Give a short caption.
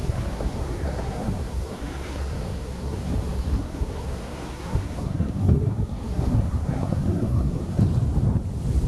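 Wind buffeting a microphone.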